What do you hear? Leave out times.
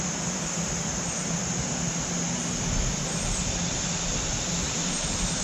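A steady, high-pitched insect chorus, with a low rumble underneath.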